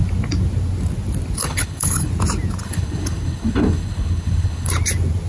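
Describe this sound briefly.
Scissors snipping through a thin sheet of craft foam.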